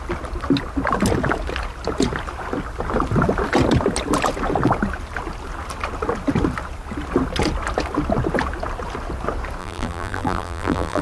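Harbour ambience: a continuous busy mix of irregular knocks and creaks over a low rumble, with a louder burst about three and a half seconds in.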